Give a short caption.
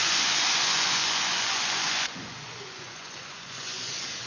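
Water poured into a hot pan of fried semolina, sizzling and hissing.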